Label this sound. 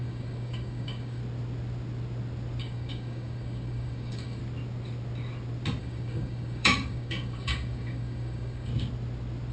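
hand tools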